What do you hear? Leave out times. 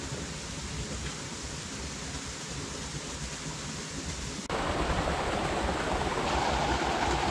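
Rushing water of a river and waterfall, a steady hiss.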